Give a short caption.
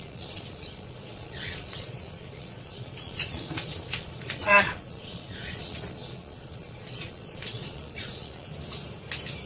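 Close eating sounds of someone working through spicy chicken feet by hand: scattered wet smacks, sucks and small clicks of lips and teeth as the skin is chewed and sucked off the bones.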